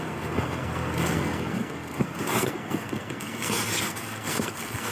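Irregular handling noises, short scrapes and clicks, over a steady low hum.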